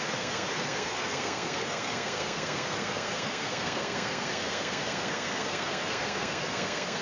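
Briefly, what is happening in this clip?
The Probiy waterfall on the Prut river crashing over rock ledges: a loud, steady rush of falling water.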